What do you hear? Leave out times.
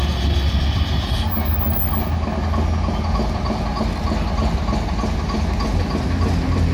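A heritage single-deck bus's diesel engine pulls away and accelerates, with a deep rumble throughout. Its note rises and drops several times as it works through the gears.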